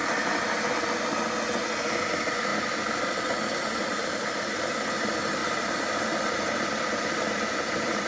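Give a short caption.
RAF stainless-steel electric kettle heating water: a steady, loud rushing hiss with faint high tones in it. The owner finds the noise of the kettle working far too loud.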